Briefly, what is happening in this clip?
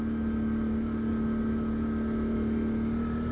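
ATV (quad) engine running at a steady cruising speed on a dirt track.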